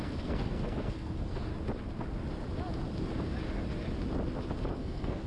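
Strong wind buffeting the microphone on an open boat deck: a steady, loud, low rumble.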